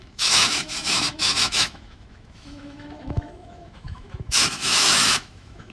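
Red-hot forged steel knife blade, made from a drive shaft, hissing and sizzling as it is dipped into a water trough to quench it. Three quick hisses come about half a second in, then a longer one lasting about a second around four and a half seconds in.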